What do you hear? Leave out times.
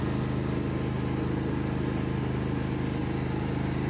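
A John Deere D140 ride-on lawn tractor's engine running steadily while the tractor is driven.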